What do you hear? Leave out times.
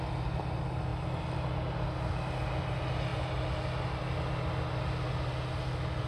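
Older New Holland combine harvester running steadily while cutting wheat: a constant engine and threshing drone with a steady low hum.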